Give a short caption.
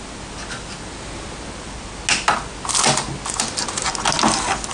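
Hands working inside an opened VHS video player.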